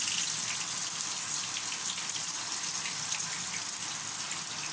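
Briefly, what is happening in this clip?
Flour-dredged milkfish (bangus) pieces frying in hot oil in a pan: a steady, crackling sizzle like rain.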